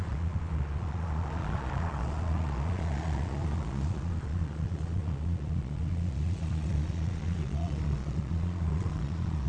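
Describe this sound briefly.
Highway traffic.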